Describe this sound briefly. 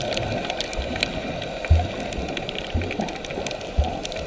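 Underwater ambience picked up by a submerged camera: a steady crackle of scattered faint clicks over a hiss.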